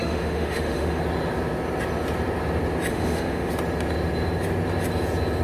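A steady low mechanical rumble of shop machinery, with short scraping strokes of a hand sanding block on body filler on a pickup tailgate every half-second to second.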